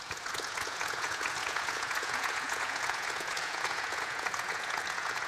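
An audience applauding, the clapping breaking out all at once and holding steady.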